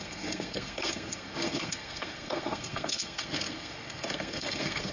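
Irregular faint clicks and taps of small metal parts: a screw being undone and an air-assist fan mount fitted with a screwdriver onto a K40 laser engraver's metal laser head.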